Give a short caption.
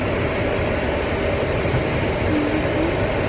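Steady road and engine noise inside a moving car's cabin, a low, even rumble at a constant level.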